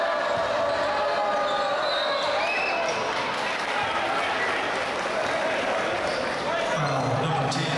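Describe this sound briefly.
Live basketball game in an arena: a ball dribbling on the hardwood court amid the steady chatter and shouts of the crowd, echoing in the large hall.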